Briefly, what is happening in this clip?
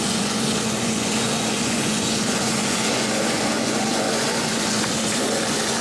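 A fire engine's pump engine running at a steady pitch, under a constant rushing hiss of water from hose jets.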